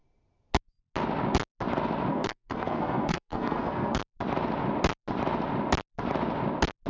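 Sig Sauer P365 compact pistol fired in a steady string of nine shots, about one a second, starting about half a second in.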